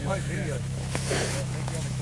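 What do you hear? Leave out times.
Footsteps swishing through tall dry grass.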